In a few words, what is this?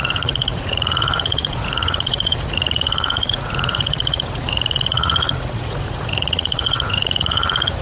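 frog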